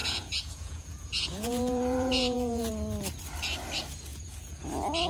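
Cats meowing: one long drawn-out meow of about two seconds in the middle, then two cats calling over each other near the end. Short high chirps come every second or so in between.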